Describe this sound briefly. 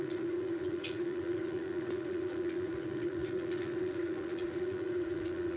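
A steady hum at one constant pitch runs throughout, with eggs frying in sesame oil in a wok and a few sharp clicks of a spatula against the pan.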